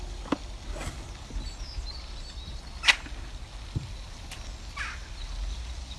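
Outdoor ambience with a steady low rumble and a few scattered sharp cracks and clicks, the loudest about two and a half seconds in, followed by a dull thump about a second later.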